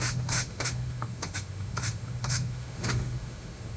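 About a dozen faint, short hissing spritzes at an irregular pace from a hand-pumped spray bottle being sprayed onto hair, over a low steady hum.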